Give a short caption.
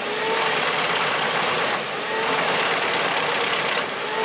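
Truck-mounted drum wood chipper running under load as its spiked feed roller draws a log in to be chipped: a loud, steady mechanical din.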